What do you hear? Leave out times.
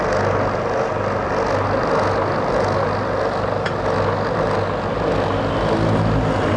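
Food processor motor running steadily, whipping garlic, oil and vinegar into a toum emulsion.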